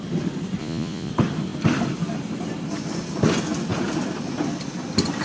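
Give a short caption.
Street tram running along its rails: a steady low rumble broken by irregular sharp clacks of the wheels on the track.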